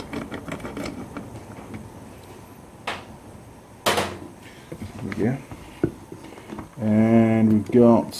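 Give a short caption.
Socket wrench on an extension bar undoing bolts and the plastic gear-selector housing being handled: irregular metal clicks and knocks.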